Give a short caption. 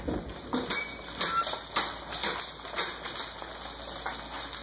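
Puppies about six weeks old scrambling and nursing on their mother dog, with newspaper crinkling, paws scuffling and occasional small squeaks.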